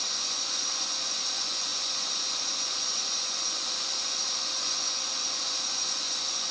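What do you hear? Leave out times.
Dynamax electric ducted fan, driven by a TP-5870 530kv brushless motor, running steadily at about 31,000 rpm under full load of around 8.9 kW: a loud, even, high-pitched whine and rush of air that holds its pitch throughout.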